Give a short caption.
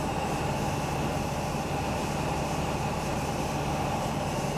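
Light aircraft's engine and propeller droning steadily, heard from inside the cabin.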